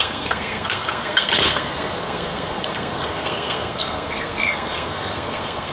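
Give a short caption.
Small birds chirping over quiet outdoor ambience.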